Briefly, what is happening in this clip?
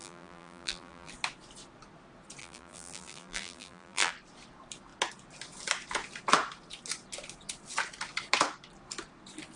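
Hands flipping through a stack of Panini Prizm basketball trading cards: cards slide and flick against one another in irregular soft clicks and snaps.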